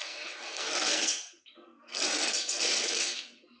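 Espresso machine's Ulka-type vibratory pump buzzing in two runs of about a second and a half each, with a short pause between, pushing water out through the group head to flush it.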